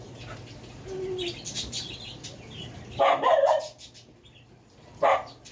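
A dog barking: three quick barks about three seconds in, then a single bark near the end.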